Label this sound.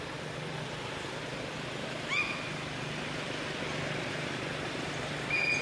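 animal call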